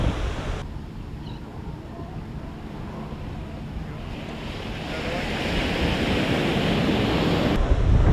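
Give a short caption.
Ocean surf breaking and washing up a sandy beach.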